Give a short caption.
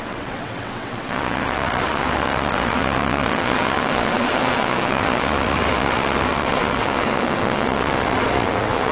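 Downtown street ambience: a steady hiss of traffic noise.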